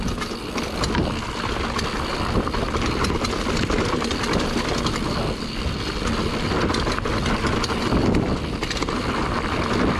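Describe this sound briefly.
Mountain bike riding fast down a rough enduro trail: wind rushing over the microphone, tyres on dirt and rock, and a continuous run of knocks and rattles from the bike over the bumps.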